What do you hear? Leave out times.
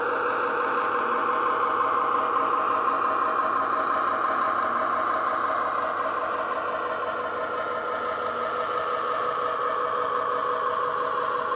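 Digital (DCC) sound decoder in a Bachmann OO-gauge Class 70 diesel model, playing a Class 70 engine sound through the model's small speakers as it runs.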